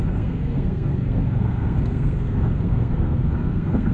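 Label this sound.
rumble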